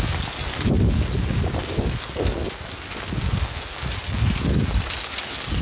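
Hail falling, heard as a patter of many faint ticks, with wind buffeting the microphone. A brief louder burst comes about half a second in.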